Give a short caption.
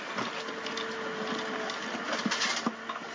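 Komatsu compact crawler excavator's diesel engine running and revving as the hydraulics work, its pitch stepping up and down. A few sharp clatters of rubble and rock striking the steel bed of a dump truck come through.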